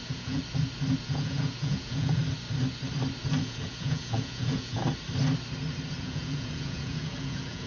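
Mini Kossel Pro delta 3D printer printing: its stepper motors hum in short, irregular bursts of pitch as the effector changes direction, over a steady fan hiss. The motor bursts thin out in the last couple of seconds.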